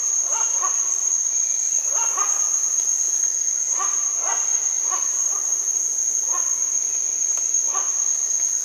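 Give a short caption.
Tropical rainforest insect chorus at night: a steady, high-pitched, unbroken trill.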